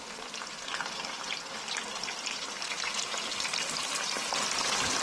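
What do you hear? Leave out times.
Food frying in a pan: a steady sizzling hiss, with a few soft knocks now and then.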